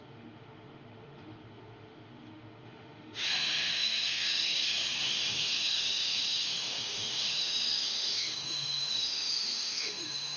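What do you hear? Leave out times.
Cordless Uponor ProPEX expansion tool running.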